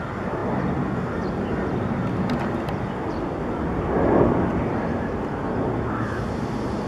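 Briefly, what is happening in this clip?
Boeing 737-800 on final approach with gear down, its CFM56 jet engines a steady rumble mixed into a background of urban traffic noise.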